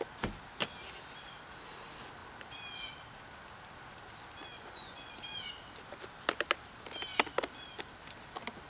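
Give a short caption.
Scattered clicks, taps and snaps of rubber bands being stretched around a glued tennis shoe and the shoe being handled on a wooden table, over short, repeated bird chirps.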